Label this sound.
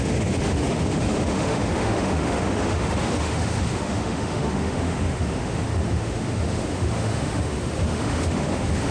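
ocean waves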